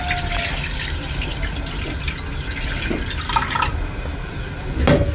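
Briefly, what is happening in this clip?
Seawater poured from a bottle into an empty metal wok, splashing and running against the metal.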